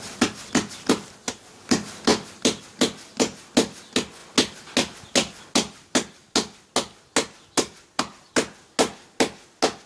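Hands slapping bread dough flat on a floured tabletop, a steady run of sharp slaps about three a second as the dough ball is beaten out into a thin round.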